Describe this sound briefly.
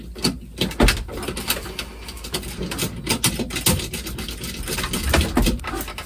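Irregular small clicks, knocks and rustles of cables and a screwdriver being worked into the screw terminals of a solar charge controller as the wires are fastened.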